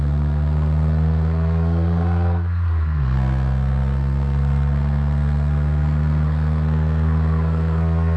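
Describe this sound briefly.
1992 Honda Civic EG5's 1.6-litre SOHC VTEC D16Z6 engine heard at the tailpipe through the stock exhaust with a Magnaflow muffler, pulling through the gears.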